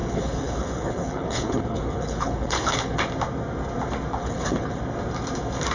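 Kittens scampering on a hard floor: light clicks and scuffs of paws over a steady low room hum, with a single thump at the very end as a kitten leaps at a sisal scratching post.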